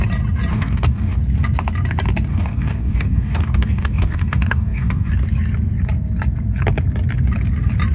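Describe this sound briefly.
Raccoons eating dry cat food, crunching and chewing, with frequent small clicks and clinks as their paws and muzzles knock the stainless steel bowl. A steady low hum runs underneath.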